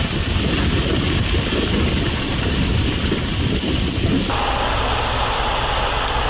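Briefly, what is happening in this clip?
Outdoor ambience over several short clips: wind gusting on the microphone through most of it.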